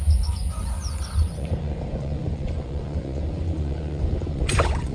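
Low, steady rumble of wind buffeting the microphone outdoors, with a few faint bird chirps at first.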